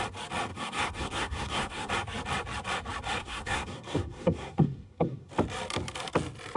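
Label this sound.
hand saw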